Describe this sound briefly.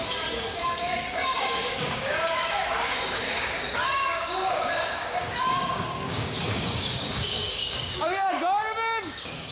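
Basketball being dribbled on a hardwood gym floor and players' sneakers squeaking as they run.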